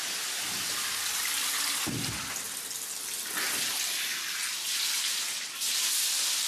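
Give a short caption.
Water running steadily with a constant hiss, as from a tap or spray hose used to wet cloths in a steel sink.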